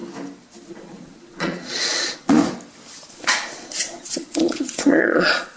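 Hands handling a brass threaded water fitting and its Teflon tape at the heater's connections. There is a rustle, one sharp knock about two and a half seconds in, then several small clicks.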